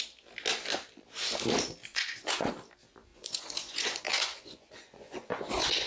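Cybex Eezy S Twist 2 stroller being unfolded: a run of sharp clacks and rattles from the folding frame and its joints snapping open. Later the canopy fabric rustles as it is pulled out.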